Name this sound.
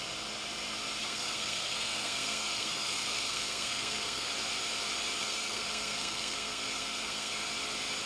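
breath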